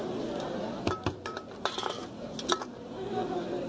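A quick run of about six sharp clinks of small hard objects on a tabletop, some ringing briefly, heard over the voices of a busy room.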